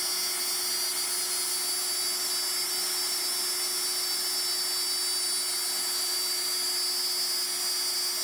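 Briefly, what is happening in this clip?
CNC router cutting 1/4-inch MDF with a 1/8-inch single-flute upcut bit, with a steady high motor whine and a dust-collection vacuum running.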